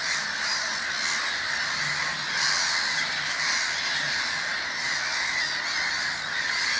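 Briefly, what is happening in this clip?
Gull colony calling: many overlapping calls from a crowd of birds form a steady, unbroken chorus.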